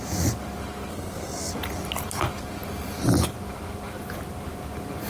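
Chow chow puppy grumbling sleepily on waking: a few short breathy grunts and mouth clicks, the loudest grunt a little past halfway.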